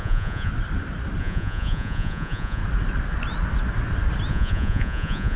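Bald eagle chick peeping: short, thin, high chirps, scattered at first and coming more often in the second half. Under them runs a steady low rumble of blizzard wind on the nest-cam microphone.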